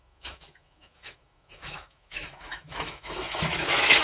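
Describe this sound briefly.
Plastic packaging crinkling as it is handled, with scattered clicks and knocks of kitchen work.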